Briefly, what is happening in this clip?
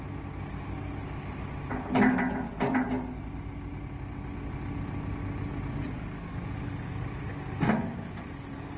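Cat 430F backhoe loader's four-cylinder diesel engine running steadily.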